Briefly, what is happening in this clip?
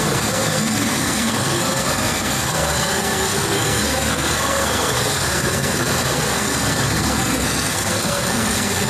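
Holden Commodore 3.6-litre V6 engine idling steadily.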